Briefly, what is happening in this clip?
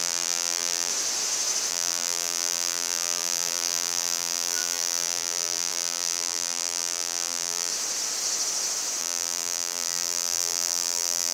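A steady, high-pitched insect chorus: a dense, unbroken buzz.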